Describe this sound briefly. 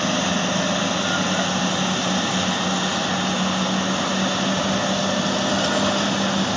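Heavy diesel engines of Caterpillar D10N dozers and 651E scrapers working under load: a loud, steady deep drone whose pitch rises and falls as the engines rev.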